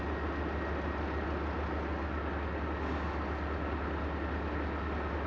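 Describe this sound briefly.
Bergepanzer 2 armoured recovery vehicle's V10 diesel engine idling steadily while it powers the crane, a low, even drone that does not change in pitch or level.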